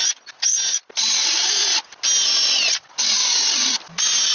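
Porter-Cable cordless drill pre-drilling pilot holes in plywood: about five short runs of the motor, each under a second, with brief pauses between holes.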